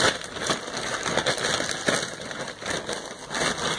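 Packaging being rustled and crinkled by hand: a dense crackle of many small clicks.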